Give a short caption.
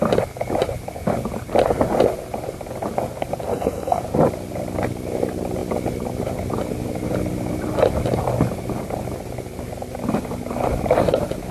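Mountain bike rattling and knocking as it rides over a loose rocky trail, tyres crunching on gravel, with irregular sharp clacks from the bike jolting on stones.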